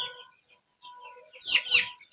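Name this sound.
chicks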